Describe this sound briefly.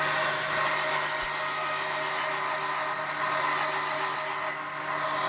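Powered valve-seat cutter running steadily, its carbide tip scraping a 70-degree angle into a hard exhaust valve seat insert. The high scraping comes in spells with three brief breaks over the low, steady hum of the motor.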